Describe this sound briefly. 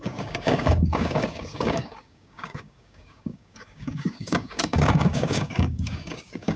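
Packaged spools of fishing line and reels being rummaged through in a cardboard box: cardboard and plastic packaging rustling and knocking together.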